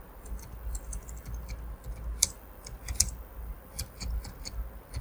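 Typing on a computer keyboard: faint key clicks at an uneven rhythm as a line of text is typed.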